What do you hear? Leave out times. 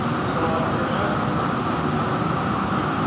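Steady roar of a glassblowing hot shop's gas-fired furnace and glory hole burners.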